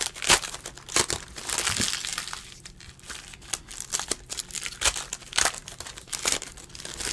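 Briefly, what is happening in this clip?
Foil wrappers of Panini trading card packs being torn open and crinkled by hand: a long run of irregular crackling rustles and tears.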